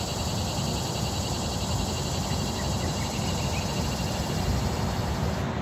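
Outdoor ambience of insects chirping in a fast, even pulse, over a steady low rumble.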